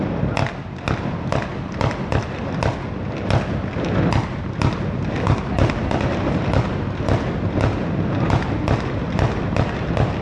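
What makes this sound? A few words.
firecrackers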